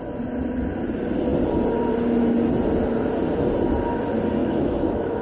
Soundscapes > Urban
Passing Tram 11
field-recording, outside, street, traffic, tram, trolley